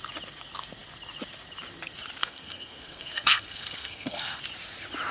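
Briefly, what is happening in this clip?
Insects chirring in a steady, fast-pulsing high trill.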